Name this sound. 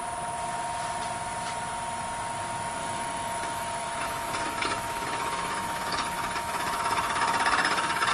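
wood lathe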